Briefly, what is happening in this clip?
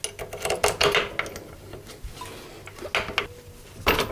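Belt sander running, with the linings of motorcycle drum-brake shoes pressed against the belt in four passes that each bring in a hissing grinding noise.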